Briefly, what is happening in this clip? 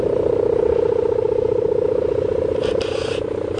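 Sendaren kite hummer, a taut plastic-film ribbon on a bow fixed to a large kite, droning in the wind: a steady buzzing hum with a fainter higher note above it, wavering slowly in pitch and loudness.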